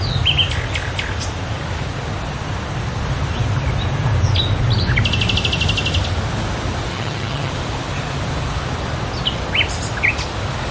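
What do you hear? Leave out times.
Outdoor ambience of wild birds calling: scattered short chirps and whistles.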